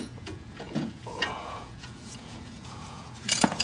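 Hand ratchet working the large 19 mm caliper bracket bolts loose on a pickup's front brake, giving irregular metallic clicks, with a sharper cluster of metal clinks near the end.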